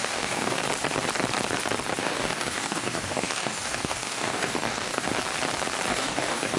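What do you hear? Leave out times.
Heavy downpour: rain falling steadily and hard on a gravel path and on the leaves of dense shrubs and trees.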